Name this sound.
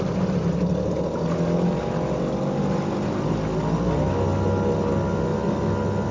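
outboard motor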